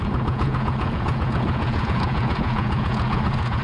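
Boat engine running steadily, loud and even, with a fast regular pulse.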